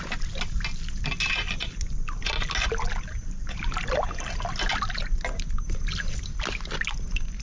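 Shallow tidal water splashing, sloshing and trickling as a hooked rod and hands probe a mud crab's pool, with many small sharp splashes and drips.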